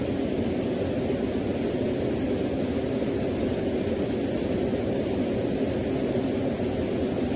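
Steady, even drone-like noise, strongest in the low-middle range with no tones or beats, presented as the "sound" of Uranus's moon Perdita.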